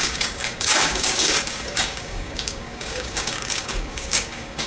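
Foil trading-card pack wrapper crinkling as a pack is opened and cards are handled, a scatter of short sharp crackles with the loudest about a second in.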